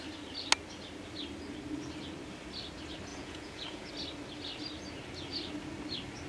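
Birds chirping faintly in the background, many short high chirps, over a low steady hum, with one sharp click about half a second in.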